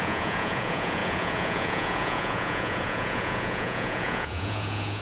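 A heavy diesel vehicle idling steadily, a fire engine's motor running. Near the end the sound cuts abruptly to a quieter scene with a brief low hum.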